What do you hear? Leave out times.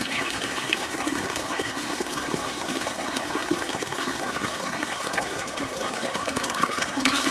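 A 1975 American Standard Cadet toilet flushing a bowl loaded with wood ash.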